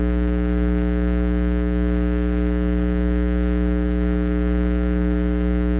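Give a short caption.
Steady electrical mains hum, a low buzz with a string of overtones, unchanging in pitch and level.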